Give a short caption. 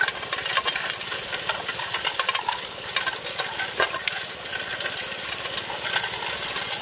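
Gold Fox trommel running: gravel and rocks clattering in many small clicks inside the turning barrel over a steady hiss of spray water washing the material.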